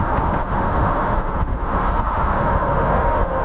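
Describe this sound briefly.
BMW M5 E61's V10 exhaust, on standard rear silencers, droning steadily at cruising speed with only slow drifts in pitch. A constant rush of wind and road noise runs under it.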